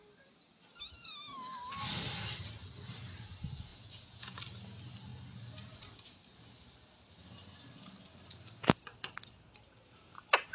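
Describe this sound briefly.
Short, high calls from small pets.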